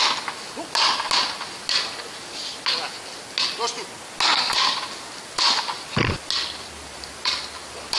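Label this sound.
paddle racket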